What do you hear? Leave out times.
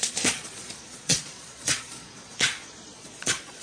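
A hoe digging dirt ground.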